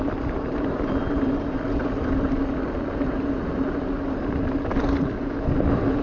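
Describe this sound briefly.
Mountain bike coasting fast down a dirt fire road: a steady buzzing hum from the rolling bike, with wind rush and a few thumps and rattles over bumps.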